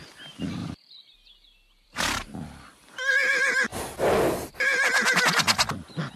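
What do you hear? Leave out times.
A horse neighing and whinnying several times in long, shaky calls, with short sharp knocks in between.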